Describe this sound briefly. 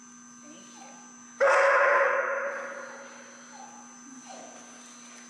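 A large dog barking a few times.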